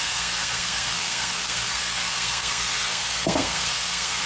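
Ground meat sizzling steadily as it browns in an electric skillet. One short knock about three and a half seconds in.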